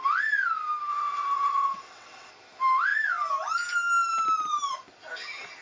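A puppy's high, whistle-like howls playing from a laptop's speakers: two long calls, each rising sharply and then sliding slowly down in pitch, with a pause of about a second between them.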